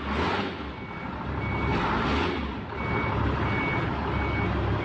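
Toyota 3.5-tonne forklift's reversing alarm beeping at one high pitch, about every 0.7 seconds, starting about a second in, over the steady sound of its running engine as it backs up.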